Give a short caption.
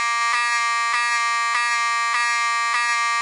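Wheelock 7002T-24 fire alarm horn/strobe sounding a loud, steady, harsh buzzing horn tone.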